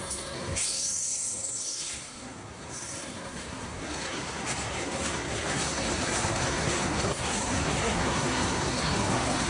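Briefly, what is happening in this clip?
Freight train's tank cars and covered hoppers rolling past close by, a steady rumble of wheels clacking over the rails with a faint high squeal now and then.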